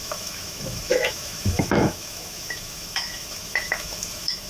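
A few light clicks and clinks of kitchen utensils at a cooking pot, with one louder knock about two seconds in.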